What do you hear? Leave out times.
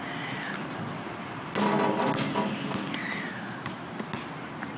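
A basketball bouncing on a hard outdoor court: a few separate sharp thuds.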